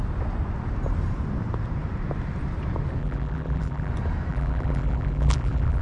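City street ambience: a steady low rumble of traffic, swelling a little near the end, with a few faint ticks.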